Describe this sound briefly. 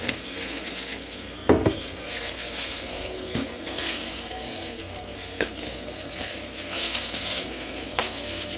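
Hand pepper grinder being twisted, grinding peppercorns.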